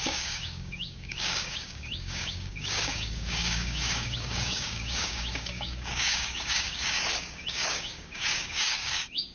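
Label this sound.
broom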